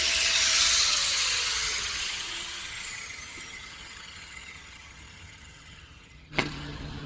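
Handheld angle grinder running free and then winding down after being switched off: its whine holds steady for about a second, then falls in pitch and fades away over a few seconds. A sharp click comes near the end.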